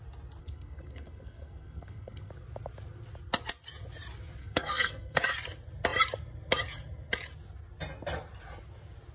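Metal cookware clinking and scraping as curry is poured and scraped from a pan over fish in a glass dish. The sharp clinks start about three and a half seconds in and come every half second to a second for several seconds.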